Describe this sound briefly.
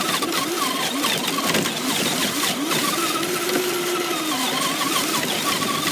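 Motor and drivetrain of a Traxxas radio-controlled car whining as it drives, heard from on board the car, the pitch rising and falling again and again with the throttle over a steady rush of noise.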